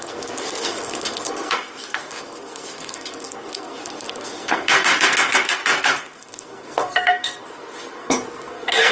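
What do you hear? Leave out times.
Wooden spoon scraping and knocking against a stainless steel skillet while stirring a thick grated-cassava dough cooking over low heat, the dough starting to stick to the pan. Frequent clicks.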